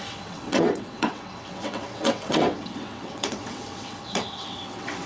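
Wood chisel pushed by hand down through the corners of a small wooden block, giving about six sharp knocks as the blade cuts through and meets the wooden workbench. The loudest comes about a second in and another near two and a half seconds.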